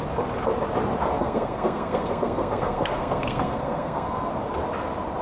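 Metro-station escalator running: a steady mechanical rumble with clattering steps and small squeaks and clicks as it reaches the landing. A steady high whine comes in about halfway through and grows.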